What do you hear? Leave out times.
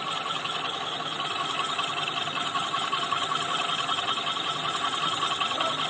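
A machine tool cutting a gear blank: steady running with a fast, fine chatter from the cut, growing gradually louder.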